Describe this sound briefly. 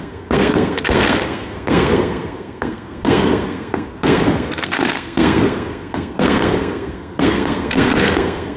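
Aerial firework cake firing shell after shell into the sky.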